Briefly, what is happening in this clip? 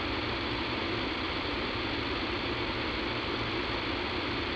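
Steady hiss with a low rumble on an open conference-call line, unchanging throughout; the recording has a sound-quality fault that its uploader could not explain.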